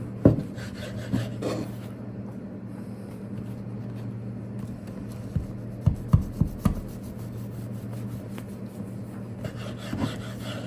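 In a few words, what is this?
bread knife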